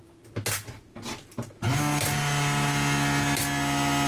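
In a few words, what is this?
air compressor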